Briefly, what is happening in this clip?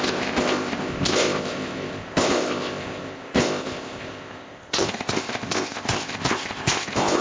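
Aerial fireworks bursting close overhead in a dense, continuous barrage of bangs and crackles.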